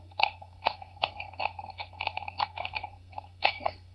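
A spoon stirring green powder into a small glass of water, with many quick faint clinks against the glass and a short ring after each.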